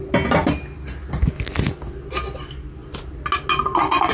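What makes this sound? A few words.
jar lid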